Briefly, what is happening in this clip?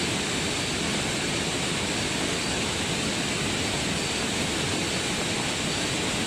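Steady rushing of running water.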